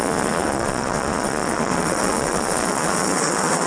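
Sea waves washing at the water's edge, with wind on the microphone: a steady rushing noise.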